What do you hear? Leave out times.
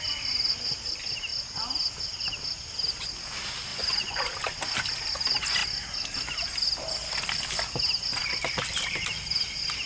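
Insects chirring steadily in high pulsing trills, with scattered light splashes and knocks as a motorcycle is washed by hand with a cloth and a cup of water. Faint distant voices come and go.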